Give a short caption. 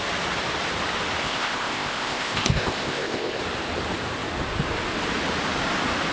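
Small mountain waterfall and stream rushing and splashing steadily over rocks, heard close up.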